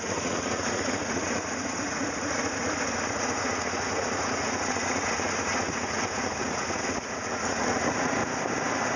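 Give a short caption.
Chevrolet square-body pickup's engine idling steadily, under a dense rushing hiss.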